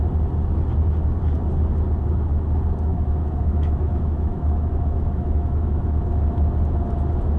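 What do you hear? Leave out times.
Passenger-car cabin noise at motorway speed: a steady low rumble of engine and tyres on the road, heard from inside the car.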